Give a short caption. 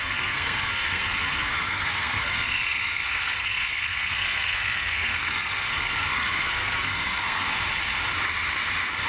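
Steady rushing freefall wind on a skydiver's camera microphone.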